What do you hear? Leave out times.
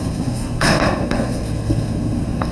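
Chalk writing on a blackboard.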